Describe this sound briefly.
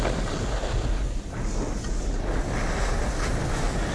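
Loud wind buffeting a body-worn action camera's microphone during a downhill ski run, over the hiss and scrape of skis on packed snow that swells and eases with the turns.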